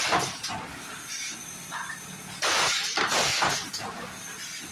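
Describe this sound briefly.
PET bottle blow-moulding machine cycling.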